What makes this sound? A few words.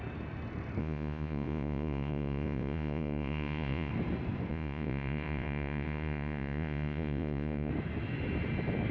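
jet engine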